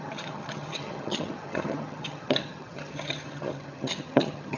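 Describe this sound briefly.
Hands mixing and crumbling flour dough in a glass bowl: soft, irregular crunching and scraping with scattered light clicks.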